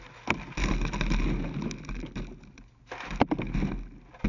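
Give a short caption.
Ice cubes tipped into a bucket, clattering and rattling straight onto the GoPro at the bottom.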